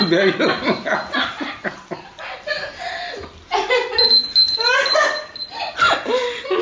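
A girl laughing in short, breathy bursts that die down partway through and then start up again.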